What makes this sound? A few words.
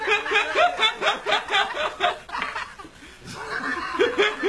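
laughter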